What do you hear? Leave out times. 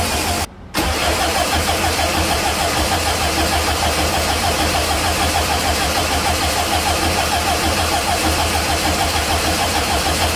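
A car engine idling steadily with an even, rhythmic pulse.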